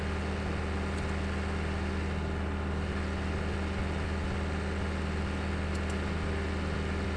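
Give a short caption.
Backhoe loader's diesel engine idling steadily.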